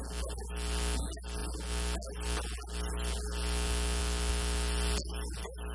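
A loud, steady low electrical hum on the recording, with a man's voice speaking in broken phrases over it and one longer held sound near the middle.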